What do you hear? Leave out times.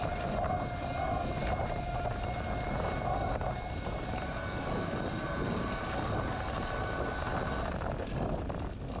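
Wind buffeting the microphone of a handlebar-mounted GoPro on a moving bicycle: a steady low rumble with scattered knocks from bumps in the road.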